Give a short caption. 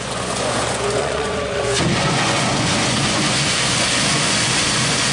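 New Holland LX665 Turbo skid-steer loader's turbo diesel engine running steadily as the machine drives about on gravel.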